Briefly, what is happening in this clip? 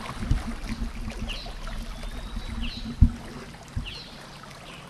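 Outdoor nature ambience.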